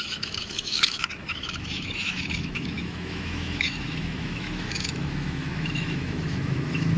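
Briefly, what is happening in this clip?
Cardboard box scraping and knocking as it is set down on a steel bench and handled.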